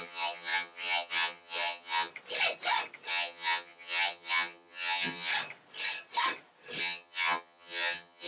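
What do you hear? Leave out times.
Hacksaw cutting a metal shovel pin held in a vise.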